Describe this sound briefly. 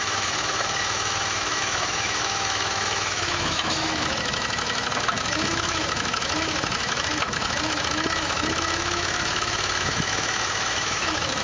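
Kohler Command 25 hp engine of a truck-mounted Bradco backhoe running steadily, driving the hydraulics.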